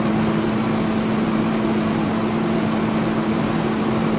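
TIG welding arc on SUS 304 stainless steel pipe, a steady buzzing hum over an even hiss.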